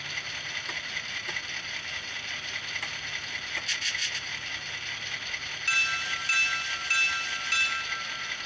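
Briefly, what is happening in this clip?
Soundtraxx TSU-KN1 sound decoder playing through a small speaker in the fuel tank of a Kato N scale E8 diesel model.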